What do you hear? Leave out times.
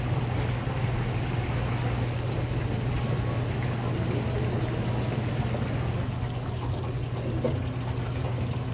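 Steady kitchen noise: a constant low hum under an even rush.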